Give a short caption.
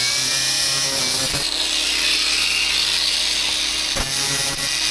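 Cordless angle grinder cutting through a steel reinforcing bar set in reinforced concrete, running continuously under load.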